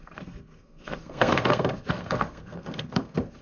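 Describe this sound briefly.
A kayak's anchor trolley cord being pulled through its pulleys and rings in a few long strokes, giving irregular bursts of rope rasping with small clicks and knocks against the plastic hull. The pulling draws the trolley ring along the side of the kayak.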